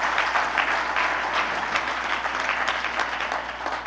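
Audience applauding, many hands clapping at once, easing off near the end.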